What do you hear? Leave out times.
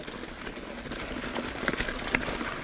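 Mountain bike ridden along a rough dirt trail: steady tyre noise over dirt and gravel, with frequent sharp clicks and rattles as the bike jolts over bumps.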